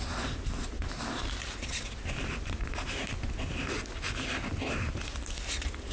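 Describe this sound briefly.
Fingers handling and rubbing a 3D-printed plastic badge, making a run of small irregular scratching, rustling and clicking noises.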